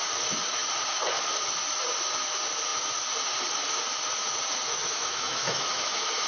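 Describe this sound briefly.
Drum-type canister vacuum cleaner running steadily, a high motor whine over the rush of suction air, with a few faint knocks scattered through.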